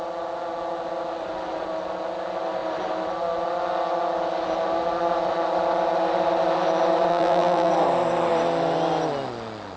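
DJI Phantom 3 Standard quadcopter's motors and propellers humming steadily, growing louder as it comes down close overhead. Near the end the motors spin down with a falling pitch and stop as the drone is caught by hand.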